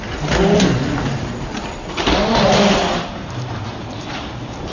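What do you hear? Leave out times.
Steady mechanical rumble of a moving escalator.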